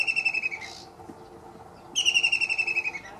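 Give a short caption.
White-throated kingfisher calling from a perch.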